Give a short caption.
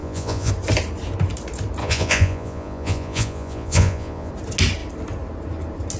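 Irregular clicks and taps of a British Shorthair cat's paws and claws on a corrugated cardboard scratcher lounge as it pounces and bats at a wand toy.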